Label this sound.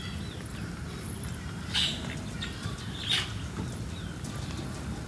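ladder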